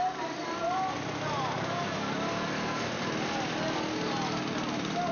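Busy street ambience: overlapping chatter and calls from a crowd over a steady mechanical drone, like a small engine running.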